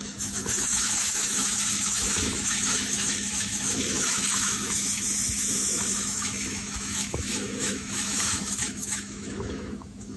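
Salt shaken from a plastic shaker onto ice cubes in a plastic tub: a soft, grainy patter of falling grains. It starts just after the beginning, is heaviest about a second in, and thins out toward the end.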